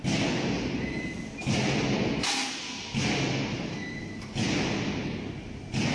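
A heavy thud about every one and a half seconds, each one trailing off over about a second.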